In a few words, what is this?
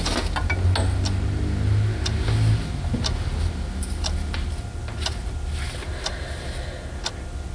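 clock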